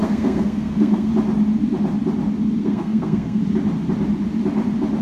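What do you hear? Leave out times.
Container freight train rolling past at close range: a steady, loud noise of wagons on the rails with a low, steady hum under it.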